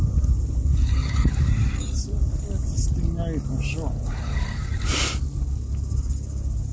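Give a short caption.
Wind buffeting the microphone in a steady low rumble.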